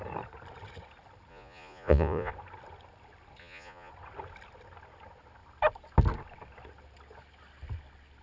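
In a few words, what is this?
kayak paddling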